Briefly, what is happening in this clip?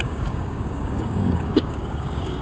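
A hoe chopping into grassy soil: scattered dull knocks and scrapes over a steady low rumble.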